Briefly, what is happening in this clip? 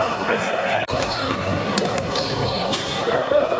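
A basketball bouncing repeatedly on an indoor gym court during play, with players' indistinct calls and chatter echoing in the large hall.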